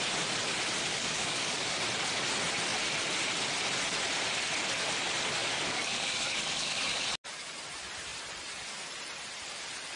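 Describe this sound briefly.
Torrential rain driven by strong wind: a dense, steady hiss.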